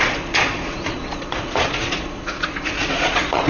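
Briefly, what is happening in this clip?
Irregular clicks, taps and rustles of objects being handled.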